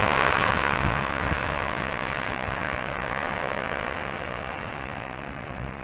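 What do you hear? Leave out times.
Jet engines of a Boeing 777-300ER, its GE90 turbofans, running as the airliner rolls slowly along the runway.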